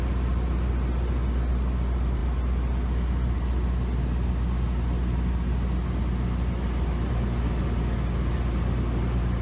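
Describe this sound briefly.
Cessna 172's piston engine and propeller droning steadily in flight, heard inside the cabin.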